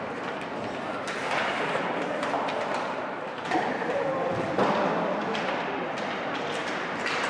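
Ice hockey play: a steady scraping din of skates on the ice, broken a few times by sharp knocks of sticks, puck and players against the boards, with voices calling out.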